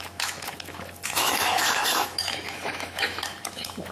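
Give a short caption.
Wooden chopsticks clicking and scraping against a ceramic rice bowl as rice and braised pork are shoveled into the mouth, with close-up eating sounds. There are many small clicks throughout and louder scraping spells now and then.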